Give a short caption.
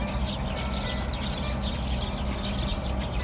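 Small birds chirping over and over in the background, over a low steady rumble.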